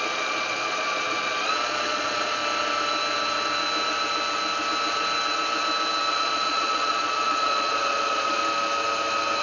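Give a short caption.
Electric drill boring into a model ship hull.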